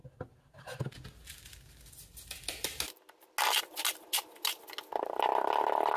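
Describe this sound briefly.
Foundry sand being scraped and packed by gloved hands into a wooden casting flask around a sprue pin.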